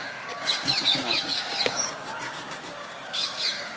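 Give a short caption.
Birds calling outdoors in repeated bursts of rapid high chirps, with some lower calls in between, and a few light knife knocks on a plastic cutting board.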